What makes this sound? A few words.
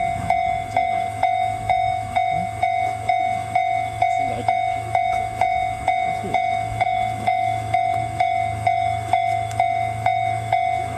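crossing bell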